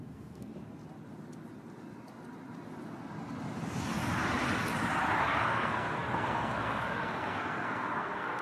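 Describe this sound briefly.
Road traffic on a highway bridge.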